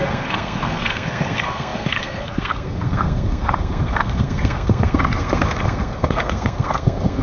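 Hoofbeats of a horse galloping on turf, a run of irregular thuds.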